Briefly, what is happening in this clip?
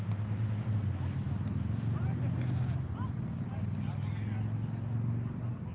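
Open-air park ambience.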